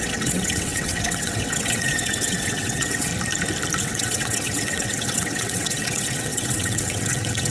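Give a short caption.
Aquarium water bubbling and trickling steadily, with a constant patter of tiny pops and drips.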